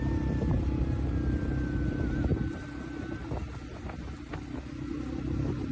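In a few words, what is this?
quad bike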